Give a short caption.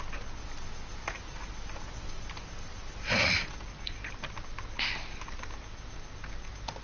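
Typing on a computer keyboard: faint key clicks at an irregular pace.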